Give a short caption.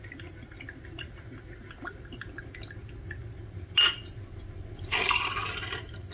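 White rum trickling in a thin stream from a bottle into a stainless steel jigger, faint and patchy.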